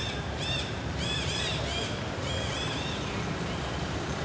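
A bird calling in a quick series of short, high notes, each rising then falling in pitch, coming in little clusters and stopping about three seconds in.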